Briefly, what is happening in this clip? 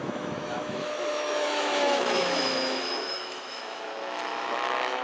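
Align T-Rex 600 radio-controlled helicopter flying aerobatics: the rotor and motor whine rises and falls in pitch as it manoeuvres.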